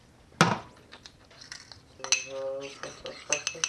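A spoon clinking against a small ceramic ramekin while stirring a vinegar, salt and cornstarch mixture: a sharp knock about half a second in, scattered light clinks, then a quick run of clinks near the end. A brief pitched tone sounds midway.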